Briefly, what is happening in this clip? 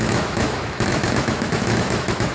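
Festival fireworks display in full barrage: a dense, unbroken stream of rapid bangs and crackling from shells bursting overhead, loud throughout with no pause.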